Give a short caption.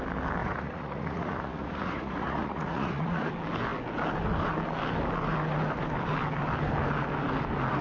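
Steady wind noise on an action camera's microphone while riding a Rocky Mountain Blizzard fat bike, with the hum of its wide knobby tyres rolling on pavement.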